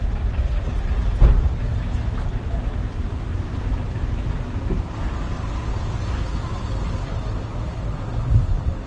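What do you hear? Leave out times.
City street ambience: a steady low rumble of traffic.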